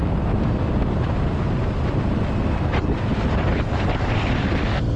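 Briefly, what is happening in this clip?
Kawasaki Z900RS's 948 cc inline-four engine, with its 4-into-1 exhaust, running at track speed under heavy wind noise on the microphone.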